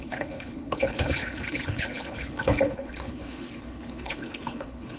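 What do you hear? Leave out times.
Evaporated milk pouring from a can into a plastic blender jar of liquid.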